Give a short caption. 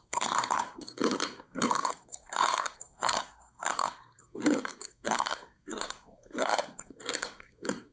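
Close-up crunching and chewing of hard white chalk-like sticks.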